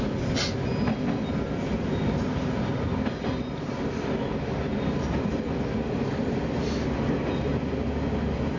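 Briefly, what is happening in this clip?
Diesel railcar running along single track, heard from the cab: a steady rumble of wheels and running gear.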